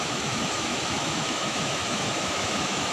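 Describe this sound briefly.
River water rushing over rocks at a small waterfall and rapids: a steady, even rush with no break in it.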